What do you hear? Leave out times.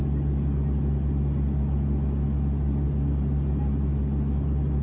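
Steady in-flight cabin drone of a Bombardier Dash 8-300 (Q300) twin turboprop's engines and propellers.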